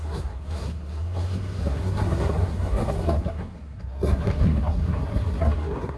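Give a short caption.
Off-road 4x4's engine running at low revs, rising and falling as it crawls up a rutted, rocky mud track. Scattered knocks and rattles come from the bodywork over the bumps.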